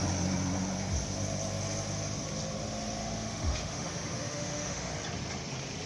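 Modified 1994 Hindustan Contessa's diesel engine idling steadily. Three short low thumps come about two and a half seconds apart.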